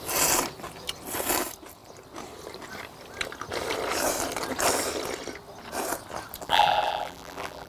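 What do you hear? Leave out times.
Several people slurping cold noodles in broth and chewing, with chopsticks clicking and tapping against stainless steel bowls.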